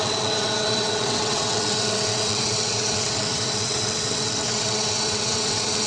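Dog food extruder machinery running: a loud, steady mechanical whine with a high tone over a machine hum.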